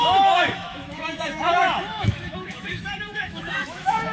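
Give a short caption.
A football being kicked.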